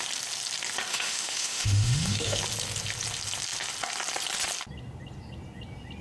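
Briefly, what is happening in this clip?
Meat searing in hot oil in a frying pan.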